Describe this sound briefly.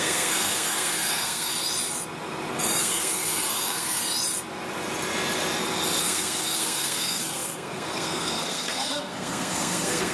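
A motor-driven belt grinder hums steadily while a steel knife blade is pressed against the abrasive belt.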